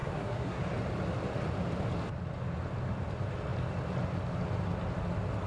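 Suzuki 225 outboard motor idling with a steady low hum.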